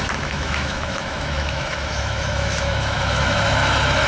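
Low rumble of a motor vehicle engine running, growing louder near the end, with a few soft clicks of a cat chewing wet food in the first second or so.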